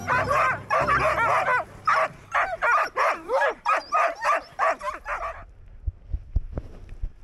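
A pack of Greenland sled dogs barking, yipping and whining all at once in an excited chorus, typical of sled dogs worked up at feeding time. The noise cuts off abruptly about five and a half seconds in, followed by a few low thumps.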